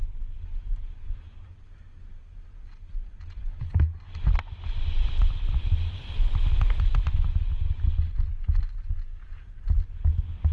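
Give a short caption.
Banshee Darkside 650B downhill mountain bike ridden fast down a dirt jump trail: heavy wind rumble on the microphone, tyres rushing over packed dirt, and sharp knocks and rattles of the bike over bumps and jump landings.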